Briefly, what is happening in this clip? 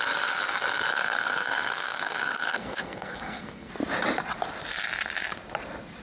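Food sizzling in a metal mess tin on a campfire.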